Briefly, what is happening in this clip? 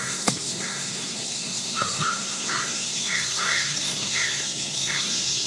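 Crows cawing in several runs of short calls, over a steady high-pitched hiss that swells and fades.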